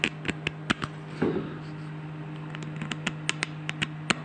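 Irregular sharp clicks of a steel screw tip tapping and scratching along the scored cast-iron guideway of a surface grinder's table, over a steady low hum.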